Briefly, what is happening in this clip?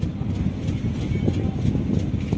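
Steady low hum of a docked ferry's machinery, heard in the wheelhouse, with a few light knocks.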